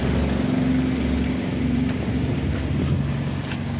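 Alexander Dennis Enviro200 single-deck bus's diesel engine idling steadily.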